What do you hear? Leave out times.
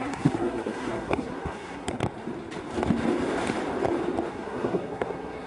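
Irregular rustling and scraping with scattered knocks from a caver moving through a cave passage, with handling noise from the handheld camera.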